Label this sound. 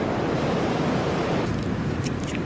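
surf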